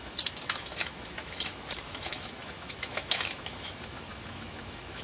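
A small plastic bag of thermoplastic pellets being handled, making light crinkles and clicks in a quick, irregular run that stops about three and a half seconds in.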